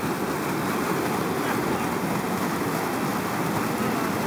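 Steady rush of white water churning below a river weir.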